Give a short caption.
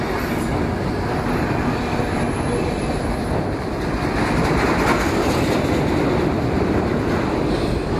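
Norfolk Southern freight train passing close by at speed.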